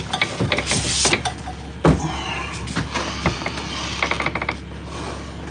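A small stretched canvas handled on a tabletop: scattered knocks and light scrapes, with one louder thump about two seconds in and another knock near the end.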